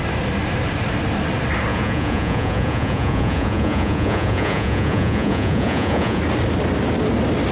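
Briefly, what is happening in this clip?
MF67 Paris Métro train at a station.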